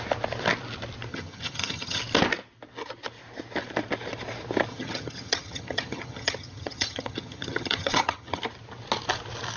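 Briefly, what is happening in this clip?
Stiff clear plastic blister packaging crinkling and crackling as it is pulled off its card, with many sharp clicks and taps.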